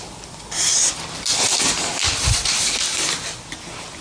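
Tracing paper rustling and a long wooden ruler scraping and sliding across it as the ruler is shifted on a cutting mat, in several short bursts, with a soft thump about two and a half seconds in.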